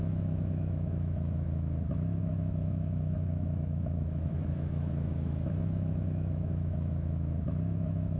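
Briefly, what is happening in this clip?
Yamaha MT-07 parallel-twin motorcycle engine running under way, heard from the rider's seat.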